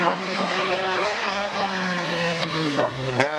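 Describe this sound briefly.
Rally cars driven flat out on a tarmac stage, one after another, with abrupt cuts between the passes. Each engine's pitch climbs and drops back through the gear changes.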